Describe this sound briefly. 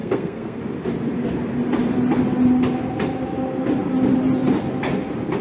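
Mumbai suburban EMU local train pulling out along the platform, its electric traction motors whining slowly up in pitch as it gathers speed.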